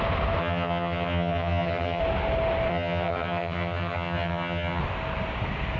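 Boeing 777F's GE90 turbofan engines running at low taxi power: a steady rumble and hiss with a constant whine, easing off a little in the second half.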